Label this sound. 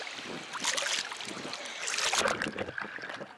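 sea waves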